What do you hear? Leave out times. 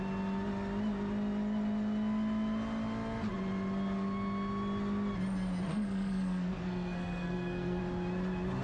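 Hyundai i30 N TCR race car's turbocharged 2.0-litre four-cylinder engine under racing load, heard from inside the cockpit. The engine note climbs slowly and steps in pitch at several gear changes.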